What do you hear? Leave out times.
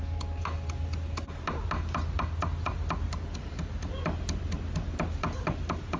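Cleaver chopping on a thick round wooden chopping board.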